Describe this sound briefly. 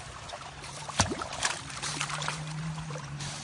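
Pugs swimming in a pool: water splashing and lapping.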